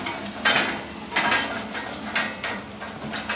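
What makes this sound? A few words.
transport cage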